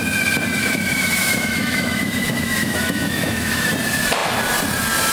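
Fireworks on a festival dragon figure spraying sparks: a loud steady hiss with a high whistle that slowly falls in pitch, and a sharp crack about four seconds in.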